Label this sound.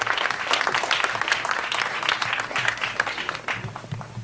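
applause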